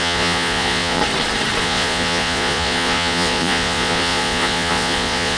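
Razor clam meat simmering faintly in its own juices in a frying pan, a steady soft hiss.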